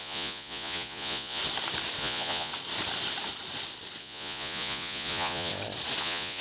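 Rummaging through toys by hand: continuous rustling with many small clicks and knocks.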